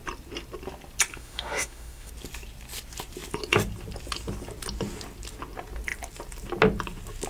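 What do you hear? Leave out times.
Close-miked eating of chocolate ice cream.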